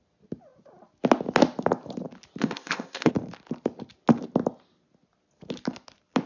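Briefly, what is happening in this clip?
Hard plastic Schleich wolf and dog figurines banged together and onto the floor mat in a play fight.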